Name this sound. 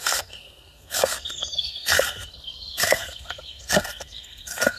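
knife chopping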